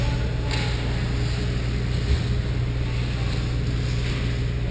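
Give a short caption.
Ice-rink sound during a youth hockey game: a steady low hum under the scrape of skates and clack of sticks on the ice.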